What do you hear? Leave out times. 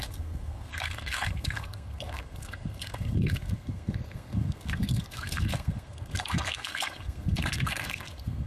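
A hand sloshing and squelching in muddy water inside a flooded hole, with splashes coming in uneven bursts.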